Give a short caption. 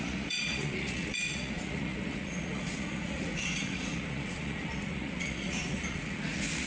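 Restaurant dining-room ambience.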